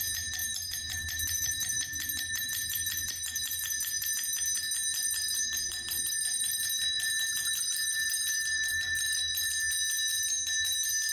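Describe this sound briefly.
A bell ringing without pause, struck very rapidly so that its several high ringing tones hold steady, over a low hum.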